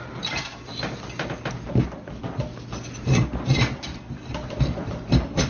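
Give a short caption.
Aluminium Shovelhead cylinder head and lower rocker box being worked onto the head studs and onto each other on a bench: irregular metal clinks, knocks and scraping of aluminium parts.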